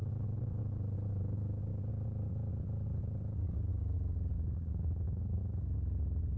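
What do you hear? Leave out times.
Kawasaki Ninja 650's parallel-twin engine breathing through an aftermarket Arrow exhaust, running at low to moderate revs on the move.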